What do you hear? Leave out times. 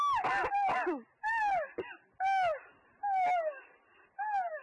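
A woman screaming and wailing.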